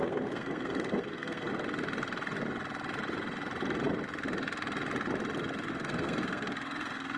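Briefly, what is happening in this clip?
Kubota ZT155 single-cylinder diesel engine of a two-wheel walking tractor running steadily under load as it pulls a trailer through mud.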